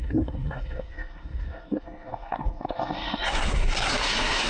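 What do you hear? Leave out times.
Water heard through a submerged camera: muffled rushing with many small clicks and bubbling.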